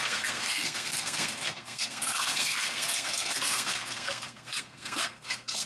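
Parchment paper rustling and crinkling in irregular bursts as it is handled and smoothed into place on a heat press.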